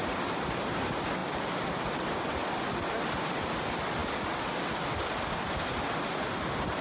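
Steady wash of surf on a beach, with wind buffeting the microphone in low, irregular rumbles.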